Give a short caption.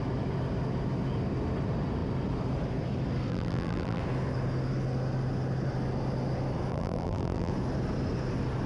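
Light aircraft's propeller engine droning steadily with a strong low hum, heard from inside the cabin during the takeoff run and climb.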